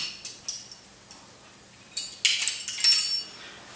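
Small metal parts clinking as they are handled: a few light clicks, then about a second of clustered metallic clinks with a thin ringing tone.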